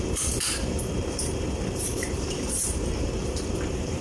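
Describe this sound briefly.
Scattered sharp cracks and clicks of crabs being eaten by hand: shells cracked and bitten apart, with the odd clink of plates and utensils.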